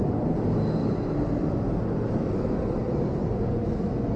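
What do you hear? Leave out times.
Steady low rumble of a subway station, holding an even level with no distinct knocks or voices standing out.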